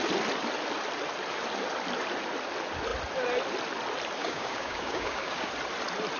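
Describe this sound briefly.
Floodwater rushing steadily in a fast current across flooded fields.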